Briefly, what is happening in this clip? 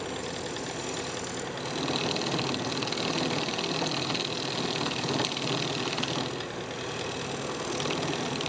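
Wood lathe running with a steady hum while a turning tool cuts into the spinning maple lid, taking it down to size.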